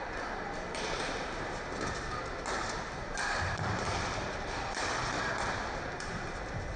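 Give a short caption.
Badminton rackets striking the shuttlecock in a doubles rally: sharp, irregular strikes over low hall ambience, with the odd footfall thud on the court.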